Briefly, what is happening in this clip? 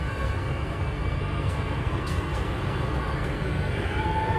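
Inside a C830C Alstom Metropolis metro train in motion.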